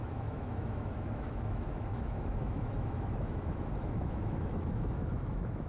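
Steady road noise from inside a moving car's cabin: a low rumble of engine and tyres on the road.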